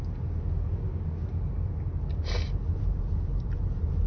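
Steady low rumble, with one short breathy puff from the speaker about two and a half seconds in.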